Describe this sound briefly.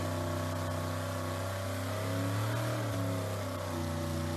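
Engines of lifted mega trucks running hard under load in a truck tug-of-war, held steady.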